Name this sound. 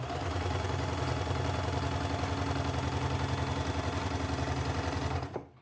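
sewing machine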